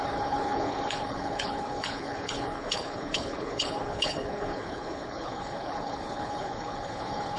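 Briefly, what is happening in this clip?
Hammer tapping on the coupling clamp of a concrete pump hose.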